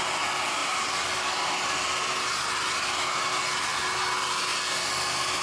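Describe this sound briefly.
Small Babyliss travel hair dryer running steadily, a continuous rush of air over a steady motor hum, blowing out wet acrylic paint.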